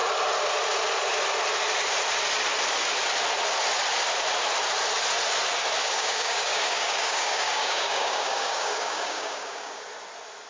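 Passenger train of Polregio coaches hauled by an EP07P electric locomotive running past close by, a steady rolling noise of wheels on the rails. The sound eases over the last few seconds and fades out at the end.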